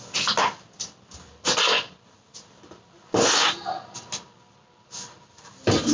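Soft grass broom sweeping a hard floor: about four brushing strokes, each under half a second, a second or two apart, with lighter scrapes between.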